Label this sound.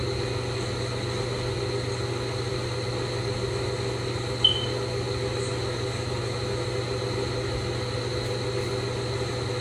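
hum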